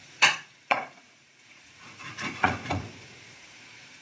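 Pancakes sizzling in butter in a frying pan. A slotted spatula knocks against the pan twice, about half a second apart, then clatters a few times near three seconds in.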